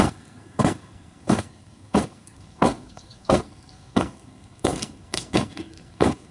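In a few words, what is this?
marching beat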